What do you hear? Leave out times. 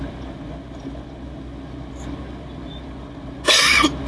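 Cabin drone of a Toyota Corolla DX on the move: its four-cylinder engine and tyre noise running steadily. A few sharp knocks break in.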